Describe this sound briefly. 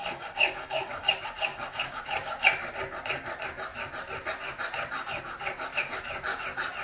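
Small needle file rasping in quick back-and-forth strokes along the base of an HOn3 model railroad rail held in a wooden jig, filing the rail base down.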